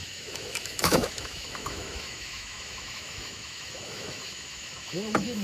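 Steady high-pitched chorus of night insects, with one sharp knock about half a second in.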